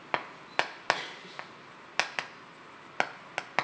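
A stick of chalk tapping against a chalkboard with each stroke of handwriting: a string of sharp, irregular taps.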